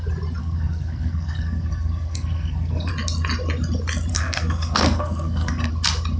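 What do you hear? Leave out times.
Stiff plastic blister packaging on a cardboard backing card crinkling and crackling as hands handle it and work it open.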